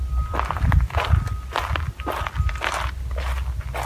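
Footsteps walking at a steady pace along a forest trail strewn with dry leaves and pine needles, about two steps a second.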